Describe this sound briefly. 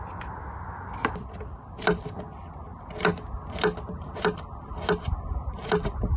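Kitchen knife slicing a cucumber on a wooden cutting board.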